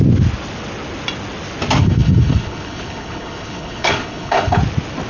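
Kitchen utensils being handled at a gas stove: a few sharp clicks and clinks of a slotted spoon and a steel plate, with a couple of soft thuds. The clinks come about one and a half seconds in and again about three and a half to four and a half seconds in, as the plate of fried pakoras is picked up.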